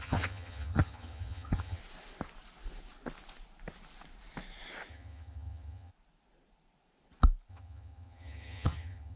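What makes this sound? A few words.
footsteps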